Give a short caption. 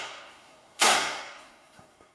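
Hammer blows on the steel steering knuckle of a 2001 Pontiac Grand Am: six sharp metal clangs, each ringing and dying away.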